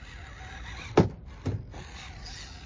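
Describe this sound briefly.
Electric motor and gear drivetrain of a 1/10-scale Losi Night Crawler SE rock crawler whining as it crawls, the pitch wavering up and down with the throttle.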